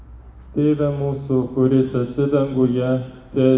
Utena, Lithuania, procession in churchyard